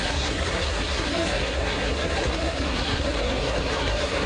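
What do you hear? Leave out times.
Freight cars (covered hoppers, tank cars and boxcars) of a very long train rolling past at a good clip: a steady rumble and clatter of steel wheels on the rails.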